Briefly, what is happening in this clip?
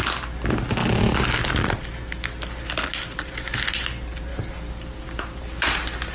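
Plastic packaging rustling and crinkling in irregular bursts as packs are handled and pulled from a shelf. A few sharp knocks come in among the rustling.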